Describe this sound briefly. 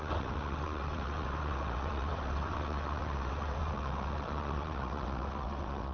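Diesel engine of a heavy earthmoving machine running steadily under work.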